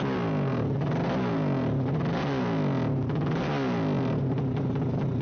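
Drag-racing motorcycle engine revved by hand while standing, in repeated throttle blips about one a second, the pitch falling back after each blip.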